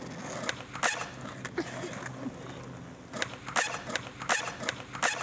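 Skateboard wheels rolling on asphalt, with several sharp clacks of the board hitting the pavement, most of them in the second half. The sound cuts off suddenly near the end.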